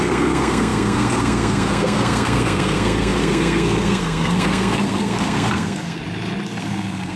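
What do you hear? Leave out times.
Nissan Pathfinder R50 SUV engine working at low speed over a rocky, muddy off-road trail, its revs rising and falling again and again.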